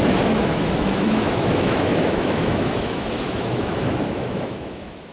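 Sea waves washing on the shore, a steady rush of noise that fades out near the end.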